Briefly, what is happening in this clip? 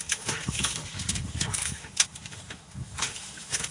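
Sea water lapping and splashing against the hull of a small outrigger boat, with wind rumbling on the microphone and scattered knocks and clicks from the boat and the fishing line being handled.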